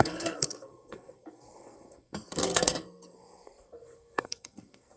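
Tire lever and screwdriver clinking and scraping against a bicycle wheel rim as the tire bead is pried off, in two short clattering bursts with light clicks in between and after.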